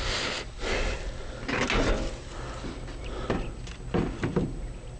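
A few light clicks and knocks of hands handling a riding mower's bodywork, the clearest about two seconds in, over a faint rustle; the engine is not running.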